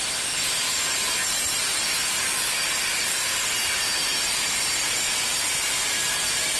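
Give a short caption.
Angle grinder with an abrasive disc running against steel fire escape stair treads, grinding off old paint and rust. A loud, steady, high-pitched grinding hiss.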